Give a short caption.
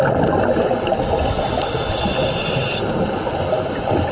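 Scuba diver breathing through a regulator underwater.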